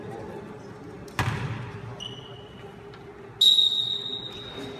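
A basketball bounces once on the gym floor, echoing through the hall, followed by a short sneaker squeak and then a long, steady referee's whistle blast, the loudest sound here.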